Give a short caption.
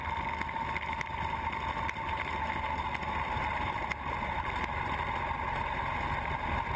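Buell XB12S's air-cooled 1203 cc V-twin engine running at cruising speed, its pitch drifting slightly up and down with the throttle, under steady wind and road noise from a camera mounted on the bike.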